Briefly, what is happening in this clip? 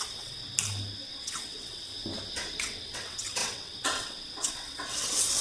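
Eating sounds of chow mein noodles eaten by hand from a metal plate: irregular wet chewing and lip smacks with small clicks and scrapes of fingers on the plate. A steady high whine runs underneath.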